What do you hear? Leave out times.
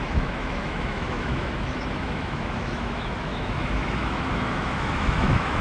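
Airbus A320-214's CFM56 jet engines at low taxi power as the airliner rolls past.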